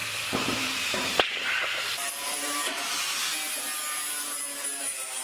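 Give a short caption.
Angle grinder grinding the cut steel of a 55-gallon drum.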